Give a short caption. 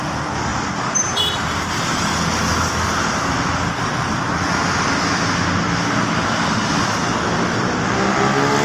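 Busy city road traffic, with buses and cars passing and horns tooting.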